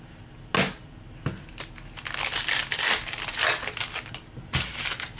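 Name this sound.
card pack wrapper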